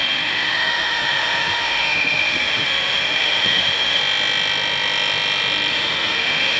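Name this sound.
compressor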